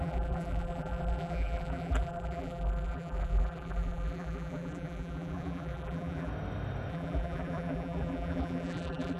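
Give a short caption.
Norfolk Southern freight train's diesel locomotives passing.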